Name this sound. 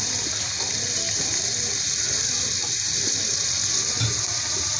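frying oil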